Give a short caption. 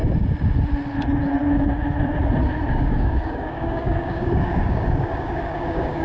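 Wind rumbling on the microphone of a moving e-bike.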